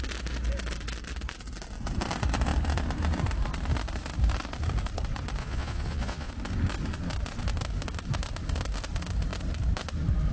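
Firecrackers going off in rapid crackling strings of many small bangs, thinning out near the end, over a steady low rumble.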